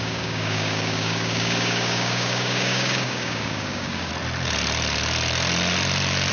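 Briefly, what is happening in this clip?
BVP-1 infantry fighting vehicle's UTD-20 six-cylinder diesel engine running under way, heard from on top of the hull.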